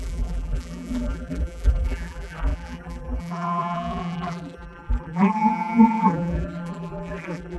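Black beef cattle lowing: a few drawn-out moos in a row, the loudest about five and a half seconds in.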